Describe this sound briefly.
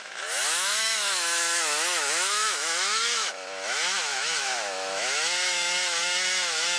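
Husqvarna T540 XP two-stroke top-handle chainsaw cutting into maple wood, its engine pitch sagging under load and climbing back again and again as the throttle is worked.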